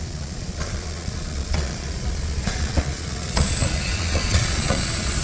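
Narrow-gauge steam tank locomotive 99 7237-3 rolling slowly past with a low rumble and sharp clacks from the running gear and rail joints, the clacks coming quicker in the second half. A high steady hiss of steam sets in about halfway through.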